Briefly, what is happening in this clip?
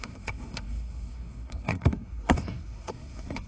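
Wiping and handling around a car's center console and gear shifter.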